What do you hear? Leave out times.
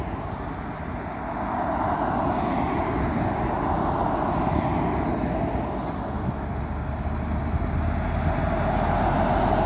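Road traffic: cars and lorries driving past on a multi-lane road, a steady wash of tyre and engine noise that swells and fades as vehicles go by.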